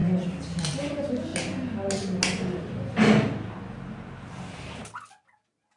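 Indistinct voices talking in the room, with a few sharp knocks of a knife chopping raw chicken on a stone countertop. The sound cuts off abruptly near the end.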